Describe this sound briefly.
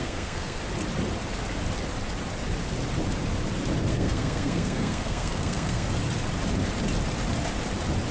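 Heavy rain falling steadily, a dense even hiss of drops.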